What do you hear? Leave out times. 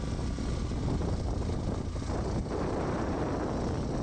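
Wind rushing and buffeting over the microphone on a moving motorbike, with the engine and road noise running underneath.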